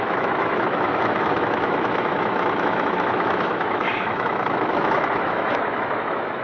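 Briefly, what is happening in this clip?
Heavy truck's diesel engine running at low revs while the truck creeps slowly back and forth.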